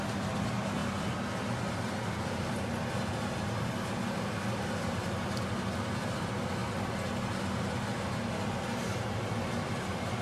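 Steady low hum of a running kitchen appliance fan, even in level throughout.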